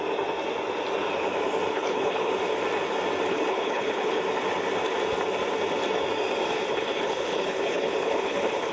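Vintage DoAll vertical bandsaw blade cutting through a metal bar, a steady sawing noise that grows a little louder about a second in as the cut proceeds.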